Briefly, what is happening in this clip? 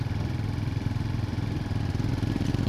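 Small motorcycle engines running steadily at cruising speed, with road and wind noise from riding.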